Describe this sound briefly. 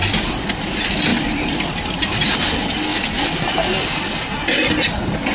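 Light clinks and clatter of utensils at a street-food griddle.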